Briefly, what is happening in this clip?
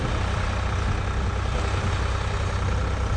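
Ford 3000's 2.9-litre three-cylinder diesel tractor engine running steadily.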